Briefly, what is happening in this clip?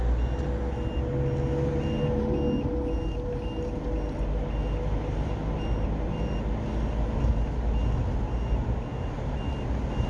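Engine and road noise heard from inside a Mahindra Scorpio SUV on the move: a steady low rumble whose engine note drifts up and down a little with the throttle. A faint high pipping tone comes and goes.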